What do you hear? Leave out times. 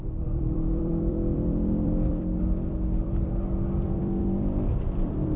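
Ford Focus RS's turbocharged 2.3-litre four-cylinder engine heard from inside the cabin, pulling hard on a track lap. Its note holds fairly steady in pitch, with several short breaks where it drops off and picks up again.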